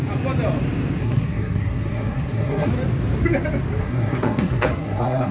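An engine running steadily, a low rumble throughout, with voices talking in the background and a few light metallic clicks.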